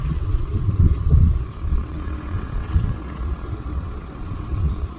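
Steady, high-pitched chorus of forest insects such as crickets, with a low uneven rumble underneath.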